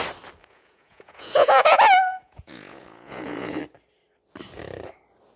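Children making silly mouth noises: short breathy blowing bursts through pushed-out lips, and a loud wavering squeal of a child's voice about one and a half seconds in.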